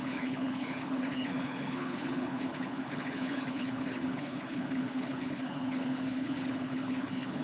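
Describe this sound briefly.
LulzBot Mini 3D printer running mid-print: a steady hum under the whine of its stepper motors as the print head and bed move through a layer.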